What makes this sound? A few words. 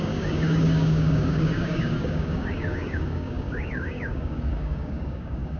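road traffic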